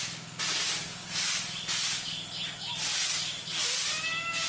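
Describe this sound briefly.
Kittens mewing.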